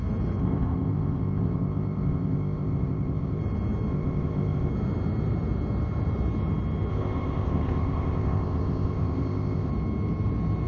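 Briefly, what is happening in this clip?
Boeing 737-800's CFM56 jet engines and airflow heard from inside the passenger cabin in flight: a loud, steady rumble with a steady high whine over it.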